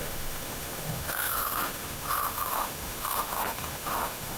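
Potato chips being bitten and chewed close to the microphone: a run of short, crisp crunches that begins a little over a second in.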